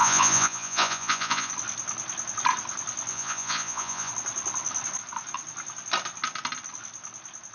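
Crickets trilling: a steady, high-pitched, rapidly pulsing chirp that slowly fades, with a few soft taps and clicks scattered through it.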